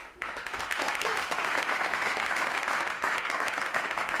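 Audience applauding, the clapping starting about half a second in and then holding steady.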